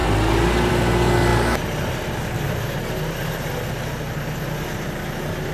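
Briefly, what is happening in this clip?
McCormick tractor engine running steadily as it works a tilled field.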